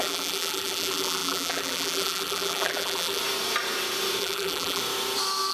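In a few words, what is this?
hydraulic press brake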